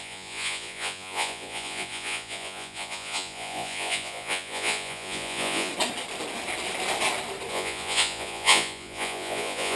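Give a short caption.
Long latex modelling balloon squeaking and rubbing as it is twisted by hand, in irregular squeaks with a few sharper, louder ones.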